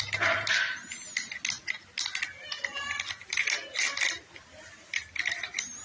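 Small plastic toy car handled in the hand, giving a run of quick, irregular plastic clicks and taps.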